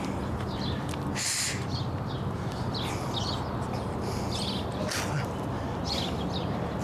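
Small birds chirping in short, repeated calls over a steady low background rumble. A brief hiss comes about a second in, and a sharp click about four and a half seconds in.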